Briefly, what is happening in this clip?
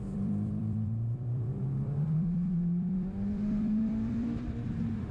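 A Honda Civic Type R FK8's turbocharged four-cylinder engine and 3-inch exhaust drone from inside the cabin as the car accelerates along the road, with tyre and road noise underneath.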